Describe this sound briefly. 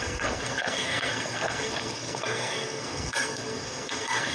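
Metal spoon stirring a thick yogurt-and-spice marinade in a glass baking dish: soft wet scraping and squelching.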